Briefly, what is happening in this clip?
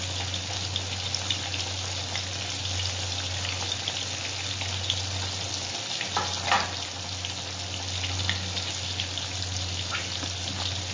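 Flour-coated chicken pieces deep-frying in a wok of hot oil: a steady sizzle with fine crackles, over a low steady hum.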